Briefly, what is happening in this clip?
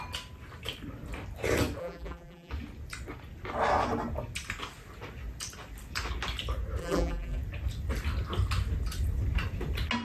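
Steel spoons and chopsticks clinking and scraping against ceramic bowls and a metal tray as two people eat, scattered irregular clicks throughout. Chewing and slurping of food come between the clinks.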